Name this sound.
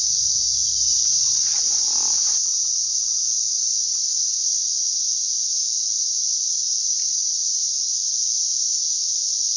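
insects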